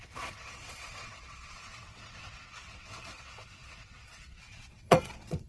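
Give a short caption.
Paper towel rubbing as cooking utensils are wiped clean.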